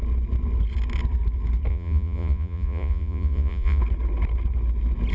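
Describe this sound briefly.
Wind buffeting an action camera's microphone during a fast mountain-bike ride on a dirt trail: a steady heavy rumble with tyre noise over the dirt and occasional clicks and knocks from bumps.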